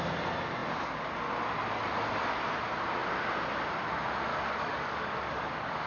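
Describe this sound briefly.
Heavy diesel trucks, some towing drawbar trailers, driving past one after another with engine and tyre noise. Their engine notes rise and fall as each pulls through the junction.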